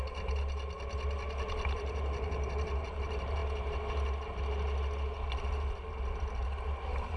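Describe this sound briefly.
Wind buffeting a GoPro's microphone and the tyre noise of a mountain bike rolling fast down an asphalt road, a loud, steady rush with a deep rumble. A faint whine slides slowly up and down in pitch over it.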